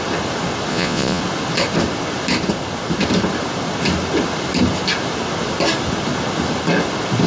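Kitchen knife cutting on a plastic cutting board: sharp, irregular taps, about one or two a second.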